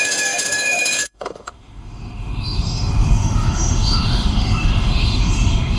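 Sound-art soundtrack: a steady buzzing chord of several tones stops abruptly about a second in, a couple of sharp clicks follow, then a low rumble swells with short high bird-like chirps repeating over it.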